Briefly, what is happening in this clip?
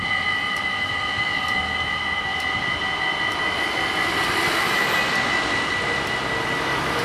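Level-crossing warning bells ringing steadily as a high, constant tone, with road vehicles passing by in several swells.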